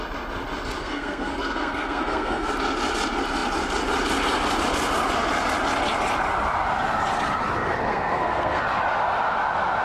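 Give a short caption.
Peppercorn A1 4-6-2 steam locomotive Tornado approaching and passing at speed with its train.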